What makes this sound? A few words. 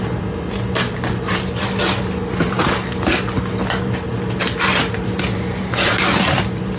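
cardboard box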